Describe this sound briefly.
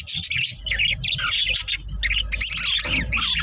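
Budgerigars chattering in a nest box: a dense, rapid run of high chirps and calls with only brief gaps.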